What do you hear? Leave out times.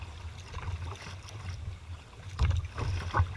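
Kayak moving through choppy water, with irregular splashes of water against the hull over a steady low rumble of wind buffeting the microphone.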